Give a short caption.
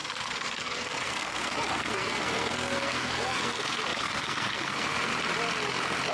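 A farm tractor's diesel engine running steadily, with crowd voices chattering over it.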